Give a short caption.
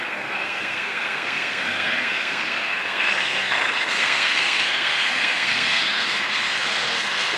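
Firework fountain burning with a continuous hiss of spraying sparks.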